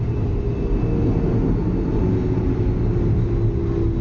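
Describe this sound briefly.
Keio 8000 series train heard from inside the passenger car: the Hitachi IGBT-VVVF inverter traction motors whine over a steady wheel-on-rail rumble.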